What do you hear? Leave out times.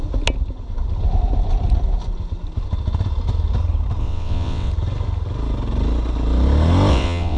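Motorcycle engine running under throttle during wheelies, its revs rising and falling several times, under heavy wind rumble on the microphone, with a few sharp ticks.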